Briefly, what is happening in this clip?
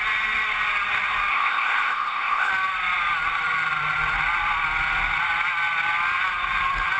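Rotax Max 125cc two-stroke kart engine heard onboard, revving up and down lap after lap: its pitch climbs on the straights and drops off into the corners.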